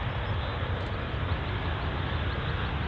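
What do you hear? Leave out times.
Boeing 777-300ER's GE90 jet engines rumbling steadily as the airliner rolls out along the runway after touchdown.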